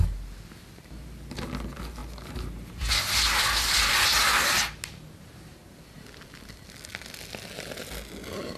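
A hand rubs and spreads flour across a silicone pastry mat, making a scratchy brushing sound for about two seconds, starting about three seconds in. A soft knock comes just after the start, and quieter handling of the dough follows.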